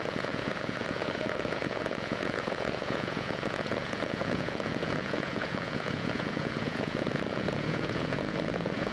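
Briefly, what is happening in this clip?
Heavy rain falling steadily, a dense crackling patter.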